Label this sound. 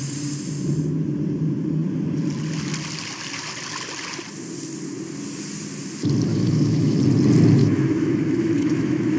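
film soundtrack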